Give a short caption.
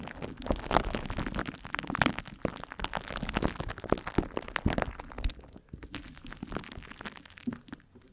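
Close-microphone ASMR handling sounds: a small plastic makeup container rubbed and tapped right at the microphone, giving dense, irregular crackles and clicks.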